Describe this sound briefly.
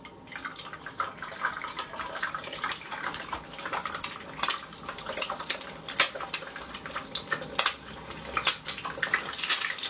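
An egg deep-frying in a wok of hot oil, Thai fried-egg style.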